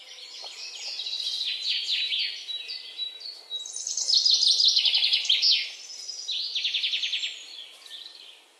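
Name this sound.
bird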